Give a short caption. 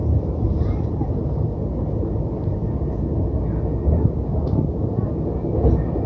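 Express passenger train running at speed, heard from inside a coach: a steady low rumble of the wheels on the track and the moving coach, with small irregular jolts.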